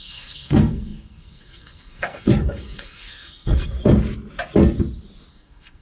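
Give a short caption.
Wooden boards being set down and knocked into place on a portable sawmill's bed: about half a dozen hollow wooden thunks at uneven intervals.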